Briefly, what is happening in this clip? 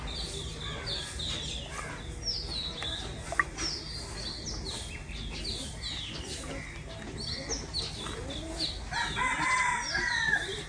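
Chickens calling: many short, high, falling chirps throughout.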